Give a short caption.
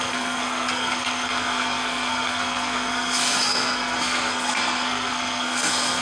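ZV-720 powder packing machine starting up and running. A few knocks and clacks come first.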